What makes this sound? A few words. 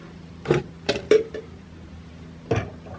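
bottles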